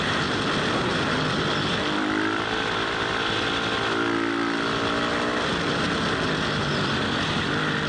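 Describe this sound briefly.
Motorcycle engine under way, accelerating and shifting gears, its pitch climbing and dropping back several times, with steady wind rush on a helmet-mounted microphone.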